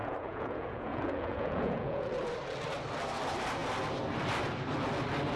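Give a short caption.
F-15 Eagle twin-engine fighter jet flying past overhead: a loud jet roar with a crackling edge, its tone sweeping as the jet passes.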